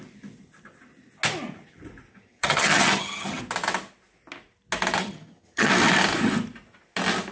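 Cordless drill run in several short bursts, the longest about a second, working the bolts along the lid flange of a cast iron coffin.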